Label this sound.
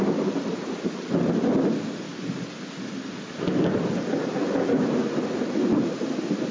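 thunder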